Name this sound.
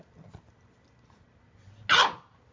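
dog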